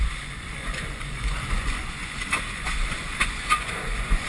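Chairlift loading: a steady low rumble with a few sharp clicks and knocks as a chair swings in behind the riders and they sit down on it.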